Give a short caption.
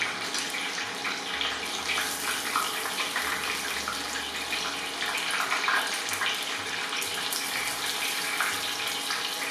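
Karaage chicken pieces deep-frying in a pot of hot oil.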